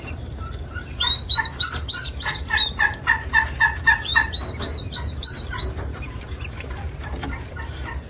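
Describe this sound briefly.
Yellow ducklings peeping.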